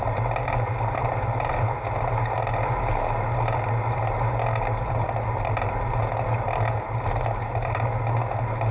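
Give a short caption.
Bicycle riding along a wet paved path, heard from a handlebar-mounted GoPro: a steady low wind rumble over the rolling tyre noise, with frequent small clicks and rattles from bumps in the path.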